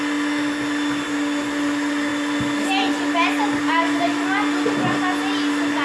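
Electric stand mixer running steadily with a constant motor hum, its beaters whipping powdered chantilly mix and cold milk into whipped cream in the bowl.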